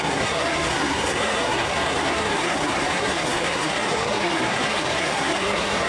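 Mount Washington Cog Railway locomotive running as it moves slowly along the rack track with its passenger coach, a steady drone.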